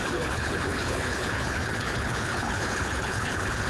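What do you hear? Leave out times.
Steady rain falling, an even rushing hiss with no let-up.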